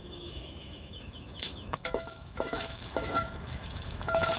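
Chopped zucchini and tomato going into a frying pan of hot oil over a wood fire, setting off sizzling that starts near the end and grows. A single sharp knock about one and a half seconds in.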